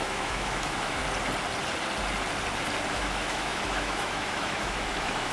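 Floodwater rushing over a small dam and down a swollen creek: a steady rush of water.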